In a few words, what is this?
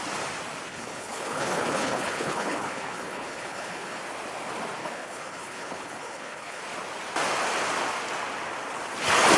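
water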